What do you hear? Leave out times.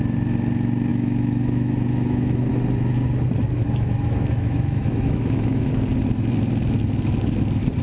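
Yamaha V-Star 650 Custom's air-cooled V-twin running under way at city-highway speed, heard from the handlebars.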